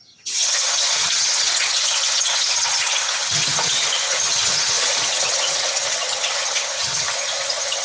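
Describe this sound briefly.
Sliced bitter gourd rounds hitting hot oil in a kadai.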